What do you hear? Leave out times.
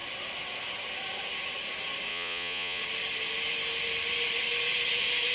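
Zipline trolley running along its steel cable: a steady hissing whir with a faint whine that rises slowly in pitch, growing louder throughout as the rider comes closer.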